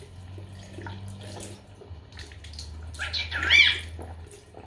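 A cockatiel gives a short warbling whistle about three seconds in, over the scrubbing of teeth being brushed and the rush of running water.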